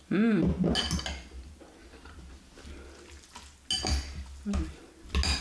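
A metal fork and spoon clinking and scraping against a glass bowl as noodle soup is stirred and mixed, with a few sharp clinks and softer scraping between them. A short hummed "mm" comes about half a second in.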